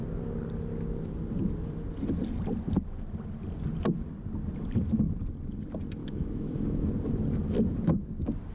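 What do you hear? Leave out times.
Wind buffeting the microphone over a steady low hum, with scattered knocks and rattles of gear on a fishing kayak.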